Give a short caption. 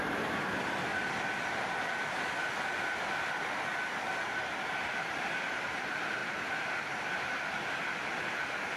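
E5-series shinkansen passing through the station at speed without stopping.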